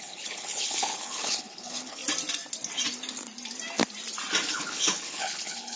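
Bamboo slats being handled and scraped on a wooden board, with a single knock about four seconds in. Just before the end, a sharp knock as a knife blade strikes the bamboo.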